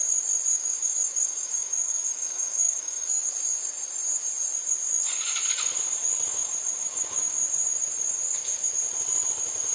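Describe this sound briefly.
Crickets trilling in one steady, unbroken high tone throughout.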